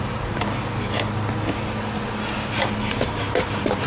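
A few faint, sharp taps of a small clear-block rubber stamp being dabbed onto an ink pad, over a low steady hum.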